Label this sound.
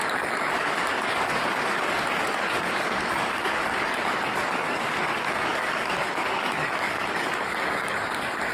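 applause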